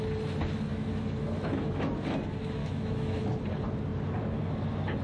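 Amphibious excavator's diesel engine running steadily, with a few short knocks during the work.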